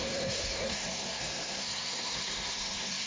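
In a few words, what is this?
faucet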